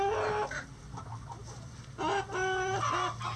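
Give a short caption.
A backyard flock of hens and roosters clucking and calling, with long drawn-out calls that include rooster crowing.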